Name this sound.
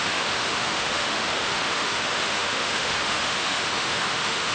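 waterfall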